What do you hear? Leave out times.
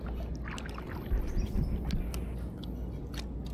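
Shallow water sloshing and trickling around someone standing in it.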